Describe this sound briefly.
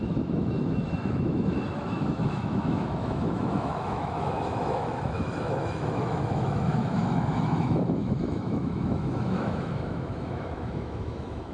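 Airbus A320's twin turbofan engines at takeoff thrust as the airliner rolls, lifts off and climbs away.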